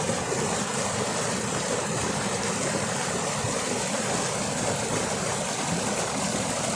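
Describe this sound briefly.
Stream water rushing and splashing over boulders in small whitewater cascades, a steady, even rush.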